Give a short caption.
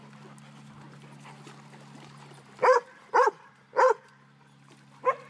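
Dogs at play.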